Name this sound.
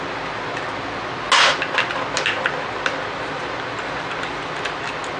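screw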